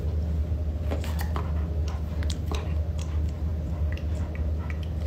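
A Rottweiler gently mouthing and nibbling a person's finger: soft, scattered clicks and wet smacks of its teeth and mouth, over a steady low hum.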